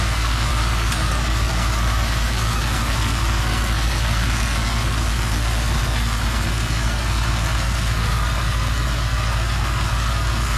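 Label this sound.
tractor thresher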